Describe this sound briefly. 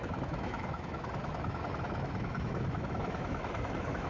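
Class 205 'Thumper' diesel-electric multiple unit on the move, its English Electric four-cylinder diesel and wheels on the rails making a steady running noise.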